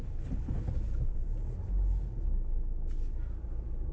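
Car driving along a road, heard from inside the cabin: a steady low rumble of engine and tyres, with a short hiss about three seconds in.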